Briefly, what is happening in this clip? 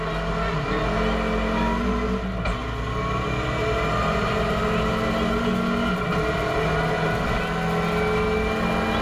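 Rally car engine heard from inside the cockpit at speed, its pitch climbing and falling again and again through gear changes.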